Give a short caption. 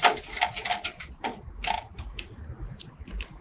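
Screwdriver and small metal screws clicking and scraping as a motherboard is screwed down into a PC case.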